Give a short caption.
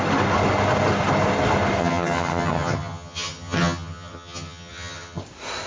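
Beko WM5122S washing machine drum turning during the rinse, the motor humming and the water and curtains sloshing and tumbling.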